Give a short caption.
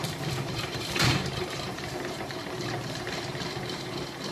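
Homemade magnet-coupled crankshaft rig running, driven by a small 24 V electric motor: a steady hum with a fast ticking rattle from the spinning flywheels and crank parts.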